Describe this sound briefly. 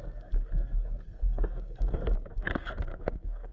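Muffled underwater noise heard through a GoPro's waterproof housing.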